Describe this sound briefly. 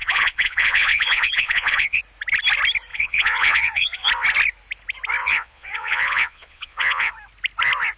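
Common quail calling over and over in fast, dense runs of harsh notes with hardly a break, over a faint steady low hum.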